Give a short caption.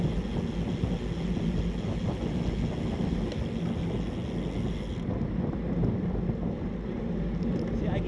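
Steady wind rush over a bicycle-mounted camera's microphone while riding a road bike at speed, with low road and tyre rumble underneath.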